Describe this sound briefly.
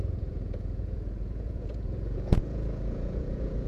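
Motorcycle engine running steadily at low speed while riding.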